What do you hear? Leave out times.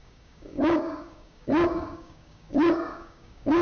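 A Great Dane barking.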